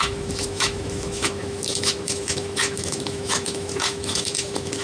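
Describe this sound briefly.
Hands working slime and small plastic slime containers.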